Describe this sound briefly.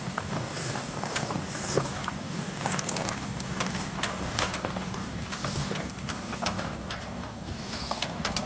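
1981 Dodge Ram D150's 225 cubic-inch slant-six engine running steadily as the truck pulls away down a gravel driveway, with scattered crunches and clicks of gravel.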